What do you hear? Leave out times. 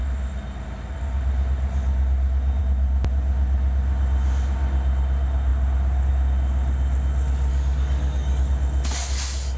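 BNSF diesel locomotives pulling a coal train away.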